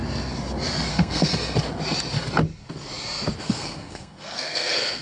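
Power-folding side mirror motor of a 2018 Ford F-250 running with a low hum, then stopping with a knock about two and a half seconds in. Clicks and handling rustle follow.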